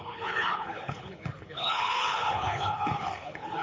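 Crowd of spectators shouting and cheering during a volleyball rally, loudest and longest about halfway through. A few sharp thuds of the ball being struck come through under the voices.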